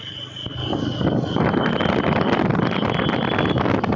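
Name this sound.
motorcycles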